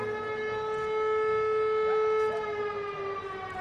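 Civil defence siren sounding one long, steady wail for the 17:00 Warsaw Uprising remembrance (Godzina W). Its pitch begins to sink slowly in the last second or so.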